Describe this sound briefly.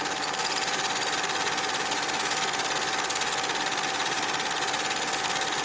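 Film projector running steadily, a constant mechanical whirr with a thin steady tone, heard as the silent Super 8 film plays.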